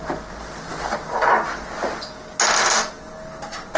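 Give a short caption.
Hard small objects being handled: a series of knocks and taps.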